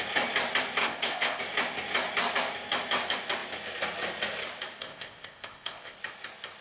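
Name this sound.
mower engine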